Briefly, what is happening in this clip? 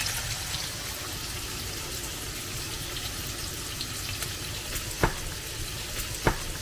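A wooden spatula stirring a stainless-steel pot of fish cake soup on a gas stove, knocking against the pot a dozen or so times, over a steady hiss of food cooking.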